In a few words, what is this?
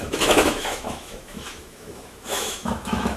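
dog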